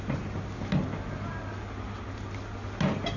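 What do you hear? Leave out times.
Handling noise of a cylindrical portable speaker being picked up and turned over on a wooden workbench: a few sharp knocks.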